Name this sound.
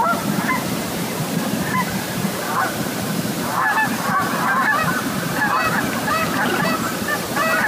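waterfowl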